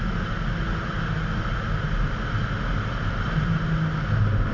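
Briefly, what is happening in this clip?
Wind rushing over a helmet-mounted camera at road speed, with a Suzuki GSX-R 750's inline-four engine running underneath, its pitch rising a few times as the revs climb.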